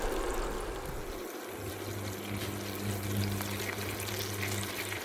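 Chicken thighs sizzling and bubbling softly in their rendered fat and juices in a skillet over low heat, uncovered. A low, steady hum runs under it from about one and a half seconds in until shortly before the end.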